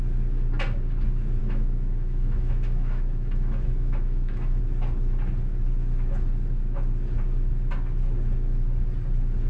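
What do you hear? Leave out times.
GE Spacemaker DSKS333E clothes dryer tumbling a load: a steady low hum from the motor and drum, partly picked up through a contact mic on the front panel. Irregular metallic clicks and scrapes come through it from a jeans button and zipper hitting the drum.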